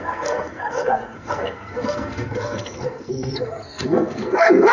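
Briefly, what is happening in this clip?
Dogs barking in short, quick barks.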